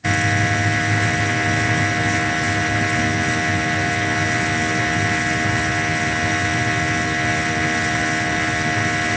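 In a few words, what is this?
electrical hum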